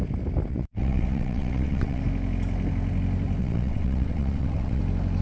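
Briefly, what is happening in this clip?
Longtail boat's engine running steadily under way, a low drone, with water rushing past the hull.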